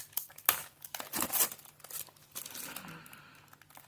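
Thin plastic wrapping crinkling as a small cardboard toy box is opened by hand, with the crackle coming in irregular bursts and a softer rustle later on.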